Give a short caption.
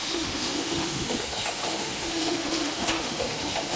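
Automatic hinge assembly machine running: a steady machine hum with hissing air and a dense, rapid clatter of clicks from its pneumatic stations and parts feed.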